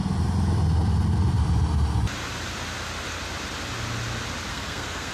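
Willys Jeep truck engine running low and steady, cut off abruptly about two seconds in and replaced by a quieter, even rushing noise.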